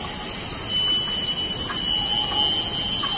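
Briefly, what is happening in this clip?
Forest insects droning steadily, several high, unbroken pitches held at once.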